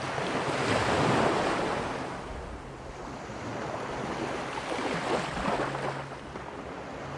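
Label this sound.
ocean waves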